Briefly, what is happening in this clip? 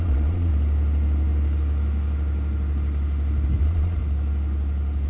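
Caterpillar D6D bulldozer's six-cylinder diesel engine running steadily as the dozer pushes hard clay, a deep continuous drone.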